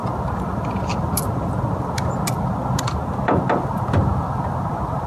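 Leak-detection bubble solution crackling on a leaking copper refrigerant joint: small scattered ticks of bubbles popping, with three sharper clicks a little past the middle, over a steady low hum.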